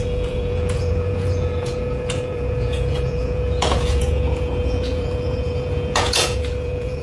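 A metal spoon clattering against a steel plate twice, about halfway through and again a couple of seconds later, the second time louder, over a steady low hum.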